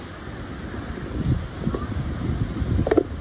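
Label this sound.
aerosol spray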